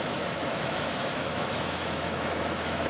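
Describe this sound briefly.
Steady in-flight cockpit noise of a Pipistrel Sinus motor glider: a constant rush of air with a low, even hum underneath.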